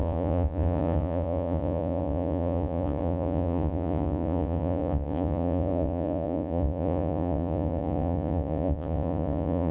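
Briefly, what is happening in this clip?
Kawasaki ZZR600's inline-four engine running steadily at high revs at top speed, with wind rushing over the microphone.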